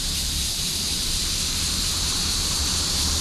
篤行公園, Zhongli Dist., Taoyuan City - Cicadas and Birds
Cicadas and Birds sound, Traffic sound, in the Park